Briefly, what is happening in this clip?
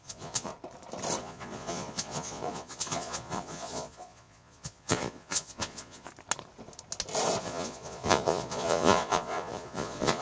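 Camping gear being handled: rustling and crinkling with many scattered clicks and knocks, in uneven bursts.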